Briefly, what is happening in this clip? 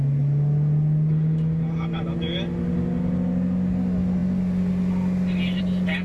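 K24-swapped 8th-gen Honda Civic Si's four-cylinder engine heard from inside the cabin in a highway roll race. It pulls with slowly rising revs.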